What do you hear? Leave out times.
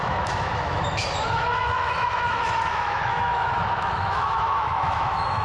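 Indoor volleyball game.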